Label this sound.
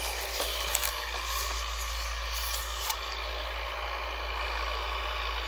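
rumble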